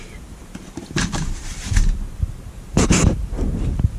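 Handling noise as an airsoft rifle is turned over and set down on foam packing: two brief rubbing scrapes, about a second in and around three seconds in, with a few soft low knocks between them.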